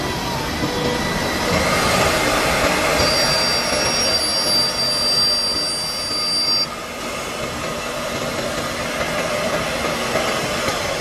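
Holztek CNC-2500BF45 horizontal CNC drilling machine's spindle running and working the edge of a wooden panel. It gives a steady hiss, with a high whine from about three seconds in that stops about six and a half seconds in, where the sound drops a little.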